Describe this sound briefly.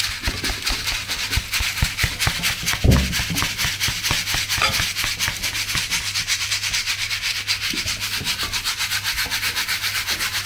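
Green plastic sieve shaken hard with ground cocoa powder, a fast, even scraping as the powder is sifted through the mesh onto an aluminium tray.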